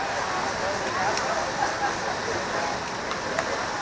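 Distant, indistinct voices of people on a baseball field, with a few faint clicks.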